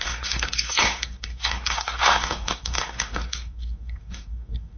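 Foil booster pack wrapper being torn open and handled: a run of crinkly crackles, the sharpest about a second in, thinning out after about three and a half seconds.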